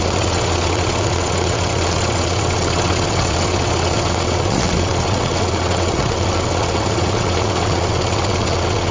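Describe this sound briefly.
Cessna 172's four-cylinder engine and propeller running steadily at low taxi power, heard in the cabin as a constant low drone.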